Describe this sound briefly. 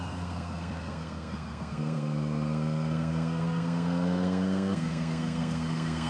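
Triumph Street Triple's three-cylinder engine under way with wind rush.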